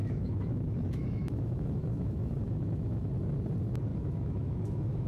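Jet airliner's engine and airflow noise heard inside the passenger cabin during the climb after takeoff: a loud, steady low rumble.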